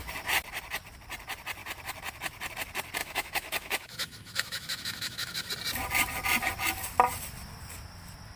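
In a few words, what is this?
hand saw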